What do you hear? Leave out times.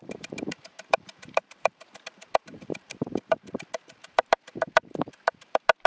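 A spoon clinking and knocking rapidly and unevenly against a bowl while chopped onion, tomato, green chilli and coriander are mixed.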